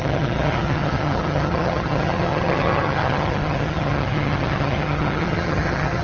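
Steady background rumble of motorcycle engines running on the racetrack, with a faint engine drone standing out in the middle.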